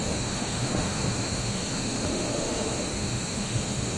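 Steady chorus of night insects, crickets or similar, chirping in a continuous high drone over a faint background hiss, with one small click about a second in.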